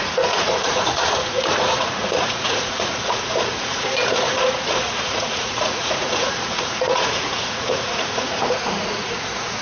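Onions and ginger-garlic paste sizzling in oil in a non-stick pot while a wooden spatula stirs them, with frequent, irregular light knocks and scrapes of the spatula against the pot.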